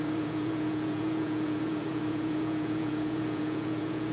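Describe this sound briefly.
Microwave oven running as it heats a bowl of oatmeal, a steady hum from its magnetron and fan.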